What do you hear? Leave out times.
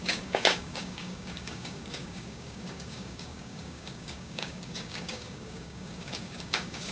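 Paper crackling and rustling as a sheet of origami paper is folded and creased by hand, in short irregular crisp clicks.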